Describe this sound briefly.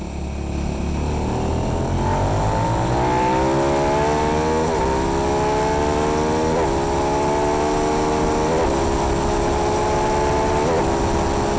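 Racing motorcycle engine recorded onboard, accelerating hard with its pitch climbing and dropping back at about three upshifts.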